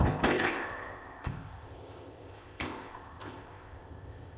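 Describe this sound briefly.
A squash rally: the rubber ball struck by racquets and smacking off the court walls in quick, irregular succession, with an echo from the hall.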